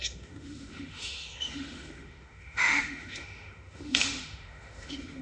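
Crows cawing: a few short calls, the loudest about two and a half seconds in.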